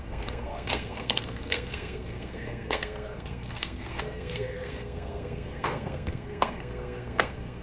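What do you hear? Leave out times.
Trading card pack wrappers being torn open and crinkled by hand as the packs are unwrapped and the cards handled.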